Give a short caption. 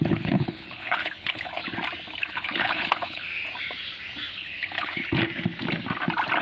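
Water splashing and sloshing in a bucket as a hand reaches in and stirs about to catch live papuyu (climbing perch), in uneven surges.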